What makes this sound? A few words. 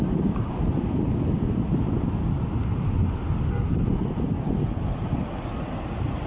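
wind noise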